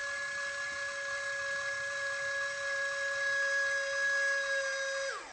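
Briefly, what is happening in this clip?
Small electric gear motors in a cardboard model grader whirring as they work its blade.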